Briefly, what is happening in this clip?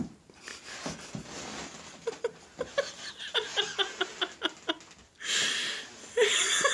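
A person laughing off-camera in two runs of short, quick bursts, after a few light taps.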